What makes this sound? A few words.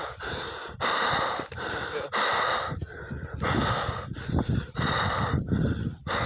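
breathing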